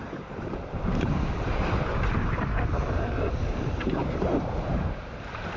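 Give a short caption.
Wind buffeting the microphone in a steady rumble, over water lapping.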